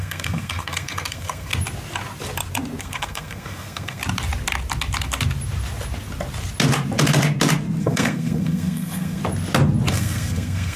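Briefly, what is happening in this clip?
Typing on a computer keyboard: irregular runs of key clicks and knocks over a steady low hum.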